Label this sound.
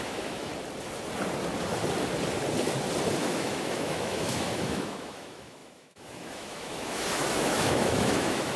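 water waves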